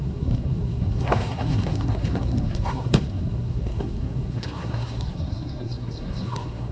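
Lake water splashing and sloshing at the boat's side as a hooked bass is pulled from the water by hand, with a few knocks, over a steady low motor hum.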